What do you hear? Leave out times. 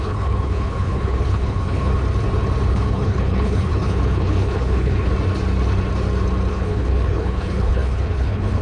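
Transit bus driving, heard from inside the passenger cabin.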